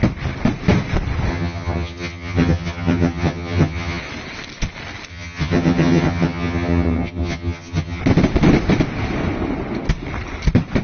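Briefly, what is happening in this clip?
Aerial fireworks shells bursting.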